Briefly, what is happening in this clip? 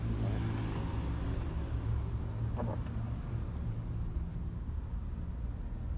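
A car engine running steadily, a low rumble throughout.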